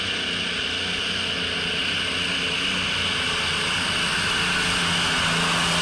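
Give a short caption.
Multi-engine supercharged modified pulling tractor running flat out under load as it drags the weight-transfer sled, a steady loud engine sound that builds slightly in level.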